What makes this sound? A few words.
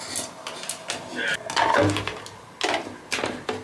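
bottles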